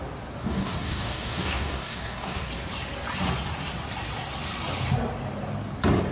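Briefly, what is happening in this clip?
Kitchen faucet spraying water into a bowl of food being rinsed by hand.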